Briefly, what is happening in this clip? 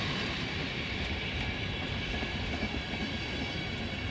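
Passenger coaches of a long train rolling past on the rails, with a steady rumble of wheels on track and a steady high-pitched ringing over it.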